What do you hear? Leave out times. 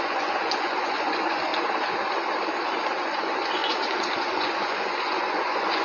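Labrador retriever eating dry kibble from a hand.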